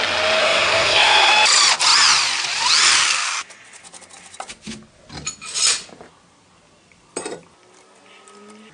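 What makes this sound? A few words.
electric drill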